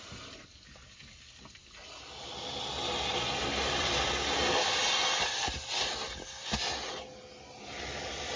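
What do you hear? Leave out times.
Water from a hose spraying and splashing into the open cylinder bores of a seized Ford 289 V8, rinsing out the acid and baking-soda residue. The rushing spray swells and eases several times as the stream is moved around.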